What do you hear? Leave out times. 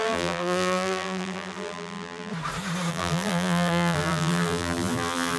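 Hyundai i20 R5 rally car's 1.6-litre turbocharged four-cylinder engine driven flat out through corners, revving up and dropping back again and again with fast gear changes, over several passes.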